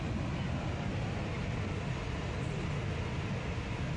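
Niagara's Horseshoe Falls: the river pouring over the brink, a loud, steady rush of water that is heaviest in the deep low end.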